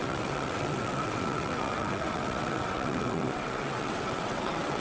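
Steady, loud rumbling noise with a faint high hum, an unbroken machine-like din filling a large kitchen.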